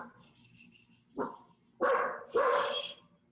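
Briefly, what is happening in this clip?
A dog barking.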